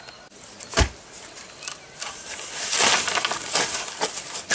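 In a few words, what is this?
chopping tool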